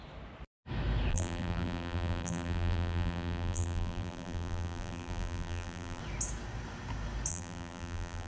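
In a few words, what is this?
bird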